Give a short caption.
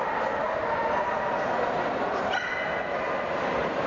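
Dogs whining and yipping over the steady hubbub of a large, crowded show hall.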